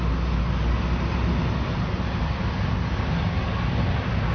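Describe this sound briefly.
Caterpillar hydraulic excavator's diesel engine running steadily while the machine works, a continuous deep engine hum.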